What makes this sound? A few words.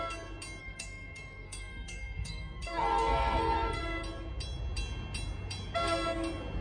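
train horn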